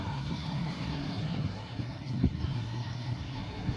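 A motorcycle engine running steadily at low revs, with a single knock about halfway through.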